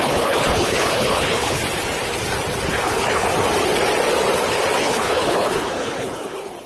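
Ocean surf washing up the shore, with wind rumbling on the microphone; it fades out near the end.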